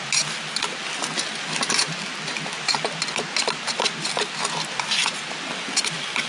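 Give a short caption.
Spatula stirring and scraping diced potatoes in a small metal camp pot: a long run of irregular clicks and taps against the pot, over a steady hiss.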